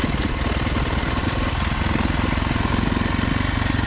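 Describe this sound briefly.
Trail motorcycle engine running as the bike is ridden over grassy hill country.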